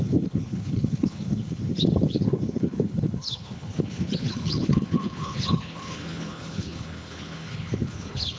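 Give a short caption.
Small birds chirping repeatedly, in short high notes.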